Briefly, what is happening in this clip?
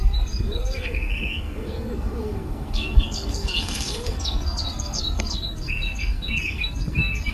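Several birds chirping and trilling in quick high notes.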